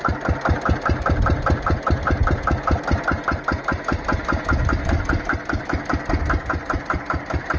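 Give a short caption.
Allgaier R22 tractor's single-cylinder air-cooled diesel running steadily at idle, an even, regular chug.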